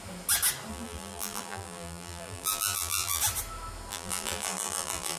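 Puppies' claws clicking on a tiled floor as they scamper: a few single clicks, then two quick runs of clicks at several a second.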